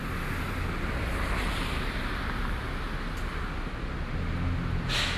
Zhongshan N. Rd., Taipei City - Standing on the roadside
Standing on the roadside, Traffic Sound, Opposite the building under construction
Sony PCM D50+ Soundman OKM II
Taipei City, Taiwan